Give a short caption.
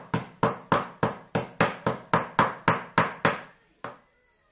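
Cleaver chopping garlic on a cutting board.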